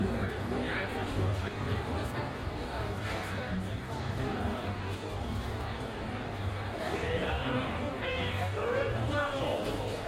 Kreuzberg, Markthalle Neun - closing hours
(binaural) most vendors packing their goods and closing the stands. the market getting slowly empty but still a bunch of people hanging around, having food, drinks, talking.
Berlin, Germany, 30 May